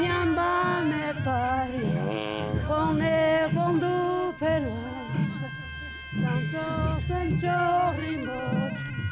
8J6V5HMH+8R - Leh - Ladak - Inde
Leh - Ladak - Inde
Procession sur les hauteurs de la ville
Fostex FR2 + AudioTechnica AT825